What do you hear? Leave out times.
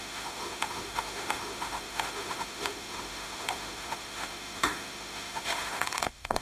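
Minced meat frying in a stainless steel pan: faint, irregular crackling pops.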